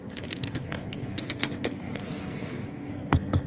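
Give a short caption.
A kitten's paws and claws stepping and scraping on the cardboard floor of a box: scattered soft taps and scratches.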